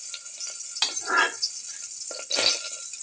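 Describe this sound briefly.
Metal ladle scraping and clanking against a stainless steel pan as ghee is put in.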